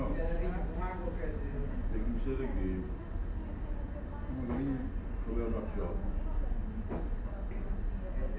Porto, Praça da Libertade, cafè